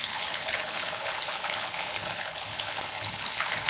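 Potato vadas deep-frying in hot oil in a shallow pan, a dense, steady crackling sizzle as the freshly dropped dough cooks.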